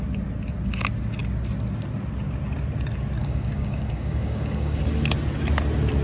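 Cat and kitten chewing dry kibble, with scattered crunchy clicks, over a steady low rumble.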